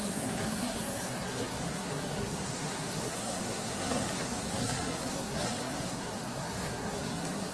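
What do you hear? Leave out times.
Hong Kong double-decker electric tram running along street track: a steady rumble of steel wheels on the rails with a low motor hum. It grows louder and more uneven.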